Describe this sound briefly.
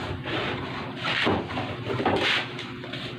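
Scattered knocks and short rustles of a banana blossom being peeled and handled on a wooden chopping board.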